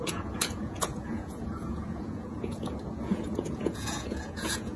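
A person chewing a mouthful of soft crumb-coated filled bread, with a few sharp wet mouth clicks.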